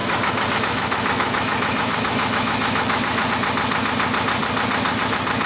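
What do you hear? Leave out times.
Lister HA2 two-cylinder air-cooled diesel engine running steadily, a rapid, even clatter of firing strokes, heard close up in the engine hole.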